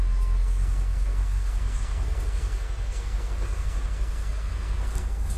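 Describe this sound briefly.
MAZ-105 articulated city bus heard from inside the passenger cabin while it is driving: a steady low rumble of the engine and running gear.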